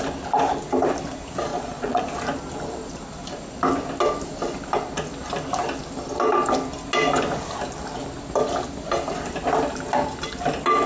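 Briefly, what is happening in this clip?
Wooden spatula stirring chicken pieces through thick spice paste in a metal pot.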